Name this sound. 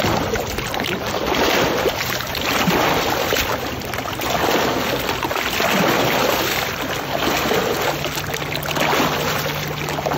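lapping waves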